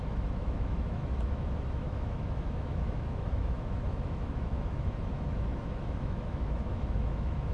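Steady low rumbling background noise with no voice, even and unchanging throughout.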